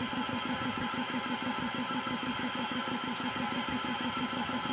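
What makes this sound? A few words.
air compressor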